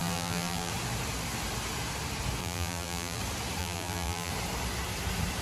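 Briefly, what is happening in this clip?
Steady outdoor background noise: an even hiss with a low rumble underneath, no distinct events.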